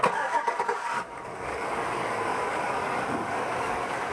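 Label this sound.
car engine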